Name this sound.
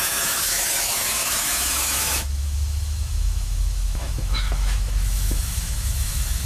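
torch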